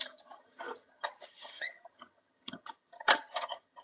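Scattered light clicks and crackles from handling the small plastic RC crawler and its wiring, with a short hiss in the middle and the sharpest click a little after three seconds in.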